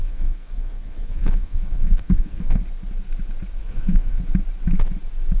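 Bicycle riding over a rough gravel and dirt track: a steady low rumble with irregular knocks and rattles as the wheels and frame jolt over stones and bumps, the sharpest about a second in and again about a second before the end.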